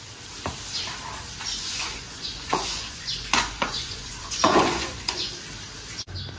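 Broom sweeping a wet concrete floor, pushing dirt into a dustpan in several separate scraping strokes.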